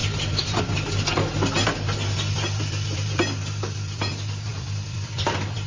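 Automated angle-valve assembly machine running: a steady low hum under irregular sharp metallic clicks and clinks as its stations handle the valve parts on the rotary table.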